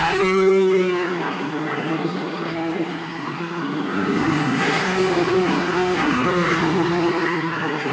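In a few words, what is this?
motorcycle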